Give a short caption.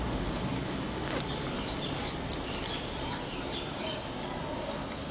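Slowly turning cutaway motorcycle engine model.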